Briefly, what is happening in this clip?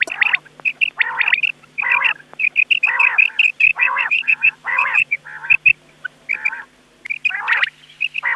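Rain quail calls from a lure recording: sharp repeated notes in quick groups.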